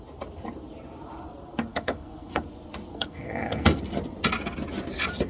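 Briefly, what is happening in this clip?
Small metal parts and hand tools clinking and tapping at irregular intervals as a carburettor is worked on.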